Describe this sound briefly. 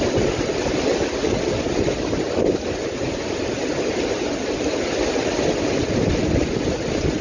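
Steady noise of typhoon wind and heavy rain, with gusts rumbling on the microphone.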